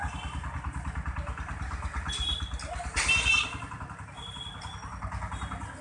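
An engine running with a steady low throb that fades a little near the end. A loud, brief, high-pitched burst with ringing tones comes a little after three seconds in.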